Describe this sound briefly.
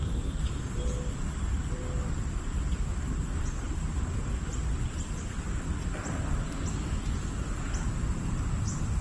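Insects buzzing with a steady high-pitched tone over a low rumble.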